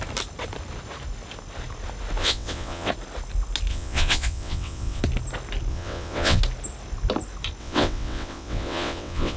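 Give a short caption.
Folding camp cot being assembled.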